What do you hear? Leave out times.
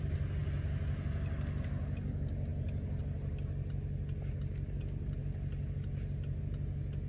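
2008 Audi R8's 4.2-litre V8 idling steadily with a deep, even rumble.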